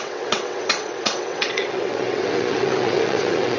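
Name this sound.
hammer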